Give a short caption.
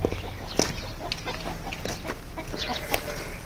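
Chickens clucking faintly.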